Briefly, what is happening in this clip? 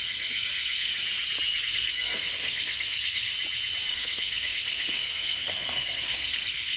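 Steady chorus of forest insects, several high trilling pitches layered over one another without a break. A few faint clicks and rustles of hands working among leaf litter.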